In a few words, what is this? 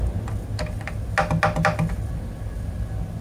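gimbal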